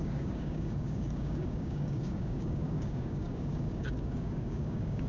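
Airliner cabin noise in flight: the steady, loud rush of the jet engines and air around the cabin, with a faint tick about three and a half seconds in.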